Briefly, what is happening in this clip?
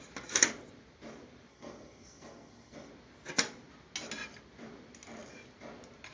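Metal tongs clacking against a non-stick frying pan as bread slices are laid in and moved: a few sharp clicks and knocks.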